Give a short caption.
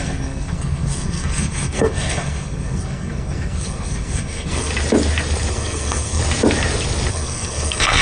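A knife slicing through a tomato on a wooden board, with a few sharp taps of the blade.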